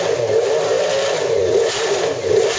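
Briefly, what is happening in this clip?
Lotus Formula One car's Lamborghini 3.5-litre V12 running stationary during warm-up. The revs rise and fall over and over under light throttle.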